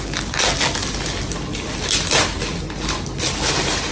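Plastic packaging wrap crinkling and rustling as a wrapped part is pulled out and unwrapped by hand, louder about half a second in and again about two seconds in.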